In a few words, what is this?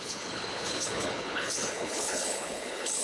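passenger train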